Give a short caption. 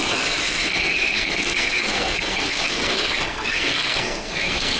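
Radio-controlled off-road buggy's motor and drivetrain whining as it claws up a steep dirt slope. The high whine wavers in pitch with the throttle.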